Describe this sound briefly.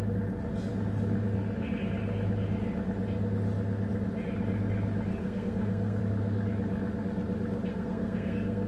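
A small bunker tanker's diesel engine running steadily under way.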